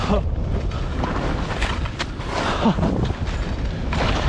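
Steady wind noise on a GoPro's microphone as a skier moves fast through powder, with the skis hissing through the snow in short surges on several turns.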